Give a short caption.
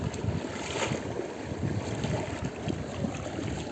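Water running along a shallow irrigation ditch and splashing as an uprooted, muddy plant stem is washed in it by hand.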